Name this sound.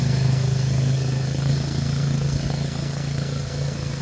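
engine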